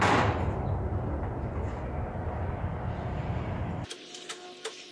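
A box level set down on a ribbed metal siding panel with one sharp metallic clank that rings briefly, about a quarter second in. A low steady rumble lies underneath and cuts off suddenly about four seconds in, leaving a few faint clicks.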